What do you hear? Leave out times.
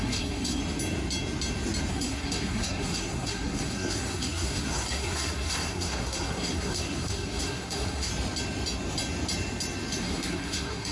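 Freight train's covered hopper cars rolling past at a crossing: a steady heavy rumble with rapid wheel clatter on the rails.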